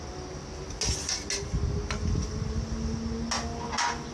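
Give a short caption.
A handful of sharp, irregularly spaced clinks and knocks of kitchen utensils and bowls being handled, about six in all.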